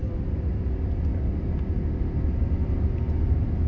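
Airbus A380's jet engines running, a steady low rumble heard inside the cabin as the airliner lines up on the runway for takeoff, growing slightly louder.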